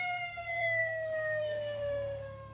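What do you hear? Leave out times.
Wailing siren of a rescue vehicle: the pitch climbs quickly.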